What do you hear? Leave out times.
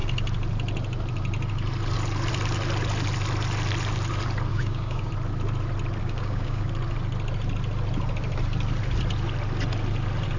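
A boat's motor runs steadily at low speed with a low hum, while water splashes and trickles against the hull.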